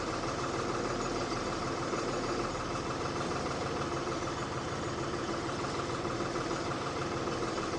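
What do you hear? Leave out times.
Diesel engine of a 1975 Ford 550 backhoe running steadily.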